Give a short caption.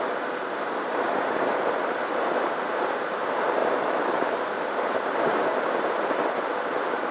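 Onboard audio of a ZOHD Nano Talon FPV plane in flight: a steady rush of air and propeller noise, with a faint steady whine from its electric pusher motor.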